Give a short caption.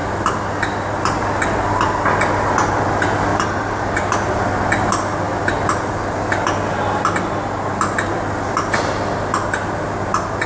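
Class 86 AC electric locomotive standing with power on, giving a steady low electrical hum.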